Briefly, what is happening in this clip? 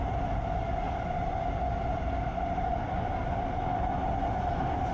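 Kawasaki C151 metro train running, heard from inside the carriage: a heavy low rumble of wheels on rail, with a whine from the GTO chopper traction equipment that rises in pitch as the train gathers speed.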